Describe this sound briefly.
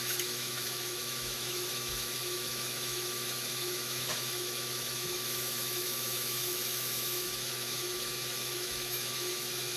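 KitchenAid Multicooker stir tower motor running steadily with a constant hum, its paddle turning through a chunky mixture in the pot.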